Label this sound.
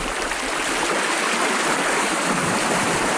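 boat wake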